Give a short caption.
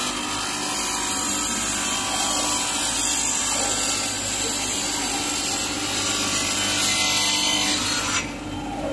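Five-axis CNC bridge saw's circular blade cutting a wet stone slab.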